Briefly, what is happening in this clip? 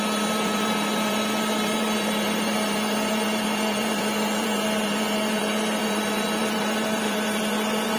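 All-in-one lithium iron phosphate power bank with its inverter delivering about 1200 W (around 100 A from the battery), its cooling fan running: a steady whir with an electrical hum.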